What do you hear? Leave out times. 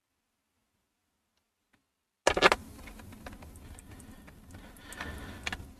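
Plastic laptop bottom cover being pressed and snapped back onto the chassis.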